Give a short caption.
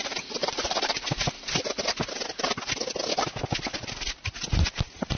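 Paintbrush scratching and tapping on a canvas with acrylic paint: a quiet, irregular run of small scratchy ticks.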